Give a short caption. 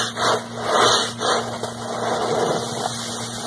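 Large sponge soaked in sudsy pine-cleaner water, squeezed and kneaded by hand.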